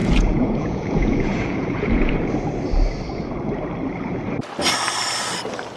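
Muffled underwater water sound: a low rumble with a few dull thumps. About four and a half seconds in it switches to open air, with wind and water splashing against an inflatable boat and two short rushes of splashing.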